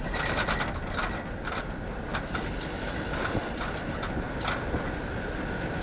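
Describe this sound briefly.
Land Rover Defender TD5 90's five-cylinder turbodiesel running as it drives off-road.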